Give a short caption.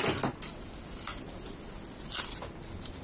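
Small scissors cutting masking tape.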